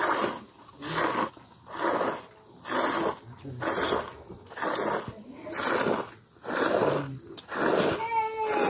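Buffalo being milked by hand into a steel bowl: rhythmic hissing squirts of milk hitting the metal, about three every two seconds as the hands alternate. A short high call with a falling pitch near the end.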